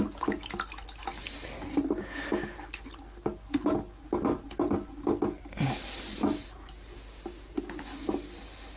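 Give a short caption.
A spoon stirring thin milky soup in a saucepan: irregular clicks and scrapes against the pan, liquid sloshing, and a few short swishes.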